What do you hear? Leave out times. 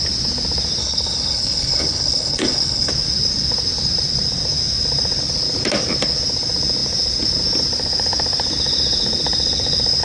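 A steady, high-pitched trill of night insects.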